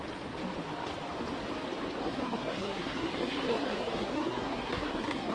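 Water of a rocky stream rushing and splashing, a steady, even rush.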